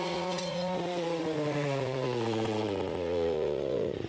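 Gas string trimmer engine running fast and steady, then cut off about a second in and winding down, its pitch falling slowly and then dropping sharply until it stops near the end.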